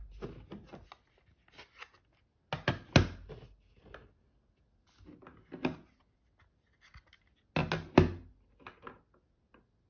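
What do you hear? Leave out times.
Clear hard-plastic magnetic card holders being handled and set down on a tabletop.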